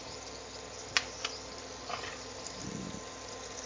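Low steady sizzle of greens frying in a pan, with two sharp clicks in quick succession a little after a second in.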